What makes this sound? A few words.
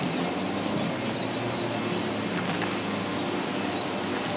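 cloth bandage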